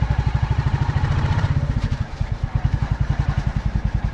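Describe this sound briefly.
Royal Enfield Bullet's single-cylinder engine running under way, a steady, fast, even beat.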